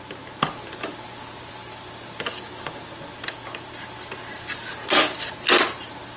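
Steel binder clips clicking onto the rim of a plastic bucket. There are two light clicks about half a second in, then two loud snaps about half a second apart around four and a half seconds in.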